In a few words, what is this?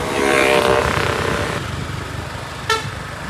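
bus horn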